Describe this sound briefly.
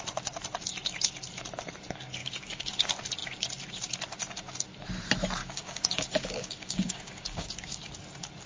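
A dense run of quick clicks and light taps, with small wet, liquid sounds: utensils and food being handled in a container of malatang broth.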